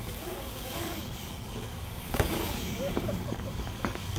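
BMX bike riding a concrete bowl: tyres rolling on the concrete, with a sharp knock from the bike about halfway through and a few more clicks near the end.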